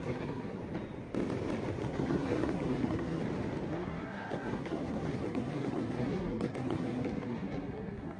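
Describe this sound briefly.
Aerial fireworks display: a dense, continuous crackle and rumble of shell bursts, changing abruptly in level several times.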